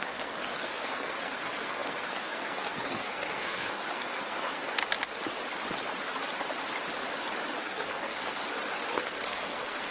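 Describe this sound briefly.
Steady rush of running water from a mountain stream.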